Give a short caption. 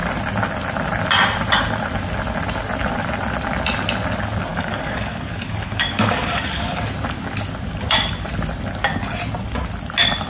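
Pot of chicken soup boiling steadily with a continuous bubbling.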